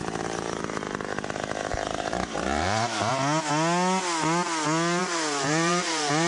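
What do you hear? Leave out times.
McCulloch Pro Mac 570 two-stroke chainsaw idling.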